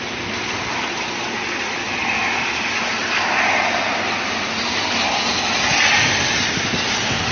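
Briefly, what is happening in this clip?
Heavy rain pouring steadily, with water running off. Gusts of wind hit the microphone now and then.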